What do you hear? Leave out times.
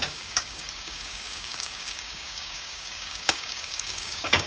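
Spaghetti with shrimp and garlic sizzling in oil in a ceramic-coated frying pan while a wooden spatula stirs and tosses it, with taps and scrapes of the spatula against the pan.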